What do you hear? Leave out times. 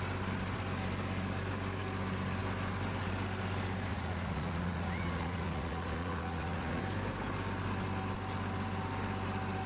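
Sonalika tractor's diesel engine running steadily as the tractor is driven.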